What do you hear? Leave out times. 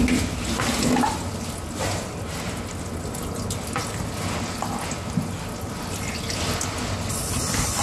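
Kitchen tap running into a sink.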